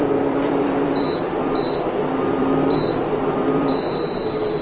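Prestige PIC 6.0 V3 induction cooktop beeping: three short high beeps, then one long beep of about a second near the end, over a steady low hum from the cooker. The beeping comes while the display shows error code E9.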